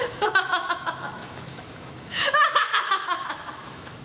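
A woman laughing in two bouts, the second starting about two and a half seconds in.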